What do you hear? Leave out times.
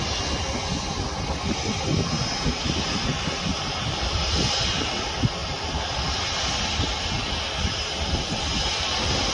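Airbus A320-232 jet airliner's IAE V2500 turbofan engines at takeoff power, a steady jet rumble and hiss.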